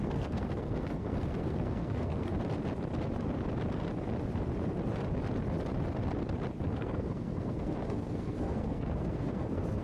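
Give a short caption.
Wind buffeting the microphone from a moving passenger train, over the steady running rumble of the coaches on the track, with scattered short clicks.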